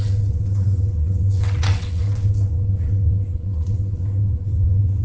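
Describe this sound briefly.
Steady low hum with a handful of short clicks and clatters of plastic Lego Technic pieces being handled during the build.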